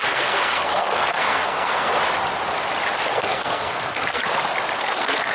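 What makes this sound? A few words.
fish splashing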